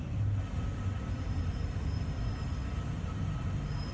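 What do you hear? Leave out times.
Cabin sound of a rubber-tyred Bombardier Innovia APM 100 light-rail car running into a station: a steady low rumble with a faint high whine over it.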